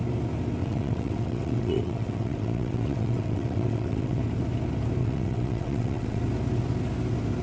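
Loaded truck's diesel engine running steadily on the move, heard from inside the cab along with road noise.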